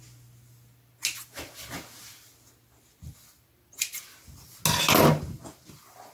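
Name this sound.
scissors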